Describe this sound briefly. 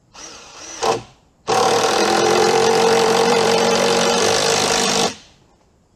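Cordless drill driving a screw into the wooden corner of the collector frame.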